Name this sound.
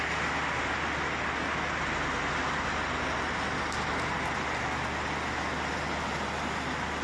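traffic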